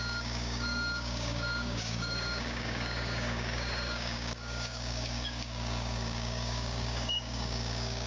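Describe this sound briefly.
John Deere 35G compact excavator's diesel engine running steadily under work.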